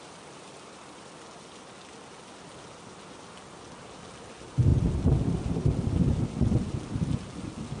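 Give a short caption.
Heavy rain falling steadily.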